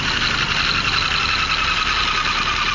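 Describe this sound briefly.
Model tandem-rotor helicopter spinning down after landing.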